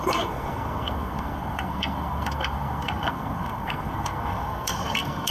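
Pump oil can clicking as its trigger is worked, squirting oil into the dashpot of an SU carburettor to top up its damper: a string of small, irregularly spaced clicks over a faint steady hum.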